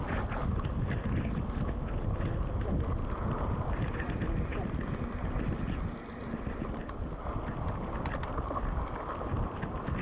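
Wind buffeting an action camera's microphone with a steady low rumble, and a dense scatter of small clicks and knocks through it.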